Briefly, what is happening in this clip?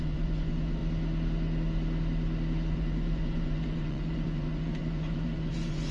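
Hydraulic excavator's diesel engine running.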